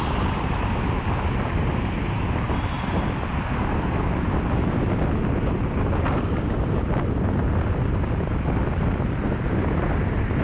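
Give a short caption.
Steady rumble and road noise of a car driving along a city road, with wind buffeting the microphone.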